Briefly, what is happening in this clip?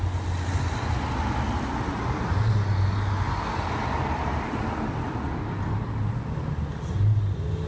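Ferrari 488 twin-turbo V8 engines running at low speed in slow town traffic, a steady low rumble.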